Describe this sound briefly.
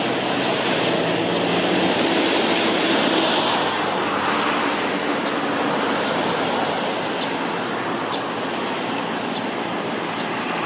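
Kubota rice transplanter's engine running steadily while it plants, mixed with cars passing on a road as recurring swells of traffic noise.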